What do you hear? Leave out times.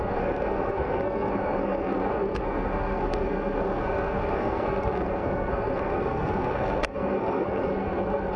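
Steady rumbling rush of wind and road vibration picked up by a GoPro Hero3 in its housing, mounted on a road bicycle riding at speed. A few sharp clicks or knocks come through.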